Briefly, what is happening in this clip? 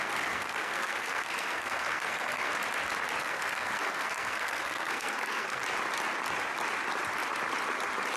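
A large audience applauding, a dense, steady round of clapping that holds at the same level.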